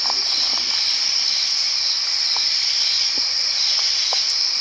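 Night insects, such as crickets, trilling steadily in a high-pitched chorus, with a few faint ticks.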